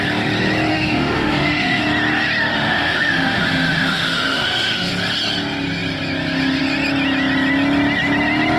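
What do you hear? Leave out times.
Holden VS Commodore V8 doing a burnout: the engine is held at high revs, rising and falling, over a continuous squeal of spinning tyres.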